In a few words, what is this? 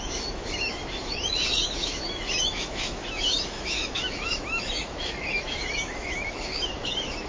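songbirds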